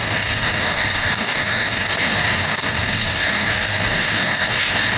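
Steady background hiss with a few faint clicks, and one sharper click about five seconds in.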